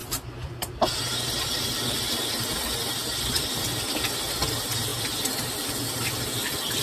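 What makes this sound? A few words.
faucet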